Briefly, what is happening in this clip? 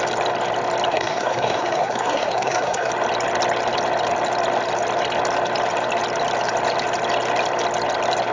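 Aquarium filter and powerhead running: a steady rush of circulating water with a faint, even motor hum.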